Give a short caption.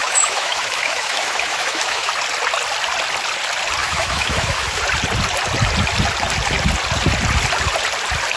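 Small brook flowing: a steady rush and trickle of running water.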